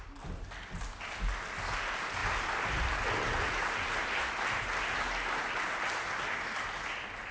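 Audience applauding: a few scattered claps that swell into full, steady applause about a second in, then die away near the end.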